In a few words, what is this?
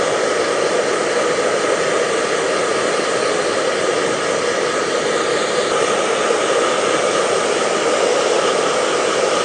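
hair dryer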